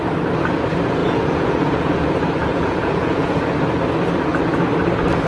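Steady low background noise with no distinct events.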